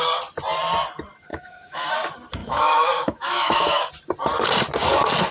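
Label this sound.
goose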